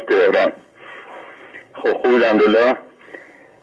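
Speech: short spoken phrases on a phone-in broadcast, with a faint hiss from an open telephone line between them.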